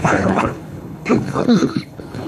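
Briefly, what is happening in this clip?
A person coughing repeatedly, in about three bouts.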